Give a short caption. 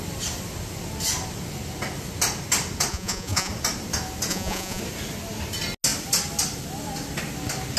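Busy kitchen work at a naan station: a rolling pin and hands working dough on a stainless-steel counter, giving runs of sharp clicks and knocks over a steady low hum.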